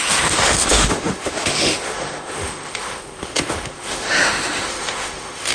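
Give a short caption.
Slow, uneven footsteps crunching on a high mountain path, with hard breathing in the thin air at about 5,400 metres.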